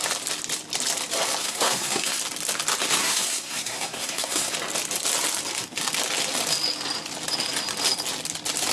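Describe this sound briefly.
Clear plastic polybag crinkling loudly as it is torn open and the magazine and plastic miniature sprue are slid out.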